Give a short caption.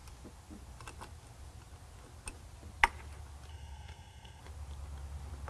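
Irregular sharp metallic clicks and taps of a wrench and a wire ring terminal working at a truck battery's terminal bolt, over a low steady hum.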